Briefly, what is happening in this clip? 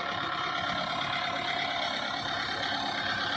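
Kubota MU5501 4WD tractor's four-cylinder diesel engine running steadily at low revs as the tractor drives slowly forward.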